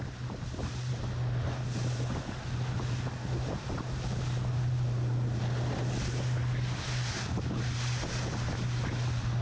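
Small open boat's motor running steadily under way in rough sea, with wind buffeting the microphone and waves and spray hitting the hull in repeated surges.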